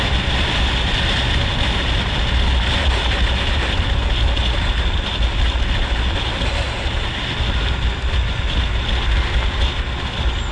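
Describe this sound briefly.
Wind rushing over the microphone of a riding scooter, with the scooter's engine running at cruising speed underneath.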